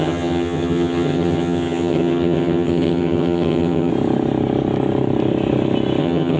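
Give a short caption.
Motorcycle engine running steadily while riding, mixed with wind rushing over the microphone.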